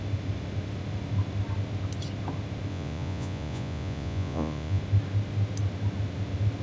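Computer mouse buttons clicking a handful of times, sharp and faint, over a steady low hum and hiss.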